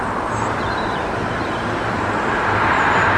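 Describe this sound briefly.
Jet airliner engines running steadily on a landing approach, chiefly an Airbus A380-800's four turbofans.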